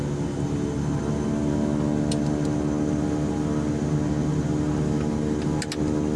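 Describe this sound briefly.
Beechcraft King Air 90's PT6A turboprop engine starting, heard from the cockpit.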